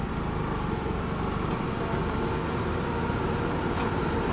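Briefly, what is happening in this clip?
Road traffic noise: vehicle engines and tyres on the road, running steadily.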